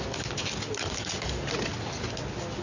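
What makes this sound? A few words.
trading cards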